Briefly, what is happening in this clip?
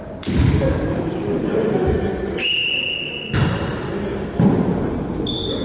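Volleyball rally in a sports hall: the ball is struck again and again, giving sharp thuds that echo around the hall, with players shouting calls to each other between the hits.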